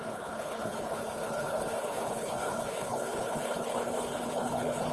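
ATEN ST862D hot air station handpiece blowing air steadily in cool-down: the heater is switched off and the fan runs on to cool the nozzle. A low steady hum lies under the rush of air, with a faint whine that edges slightly higher.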